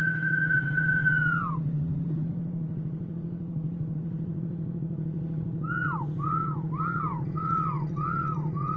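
A man whistling: one long held whistle that drops in pitch at its end, then, after a pause, a run of short rising-and-falling whistles at about one and a half a second. Underneath is the steady low drone of a cargo ship's engine.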